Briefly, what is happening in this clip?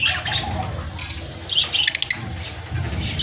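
Lovebirds chattering and chirping: a dense run of shrill, high chirps and squawks with short lulls.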